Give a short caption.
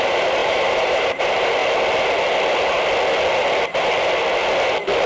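Loud FM static hiss from a Realistic Pro-43 handheld scanner's speaker while it is tuned off-station, cut by several brief dropouts as the frequency is changed.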